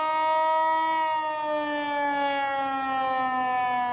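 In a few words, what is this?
siren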